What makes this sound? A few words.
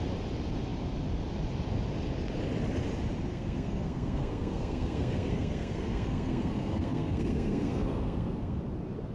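ocean waves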